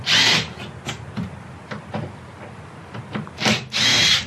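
Cordless drill-driver run in two short bursts, one just after the start and one near the end, backing out the screws that hold a van's steel bulkhead, with light clicks and knocks of handling in between.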